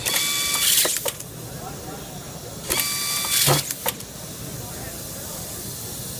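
Automatic-feed pistol-grip screwdriver driving two screws into a metal plate. Each cycle is a burst of about a second, with hiss and a whining tool motor, that ends in a few sharp clicks. A steady hiss follows from about four seconds in.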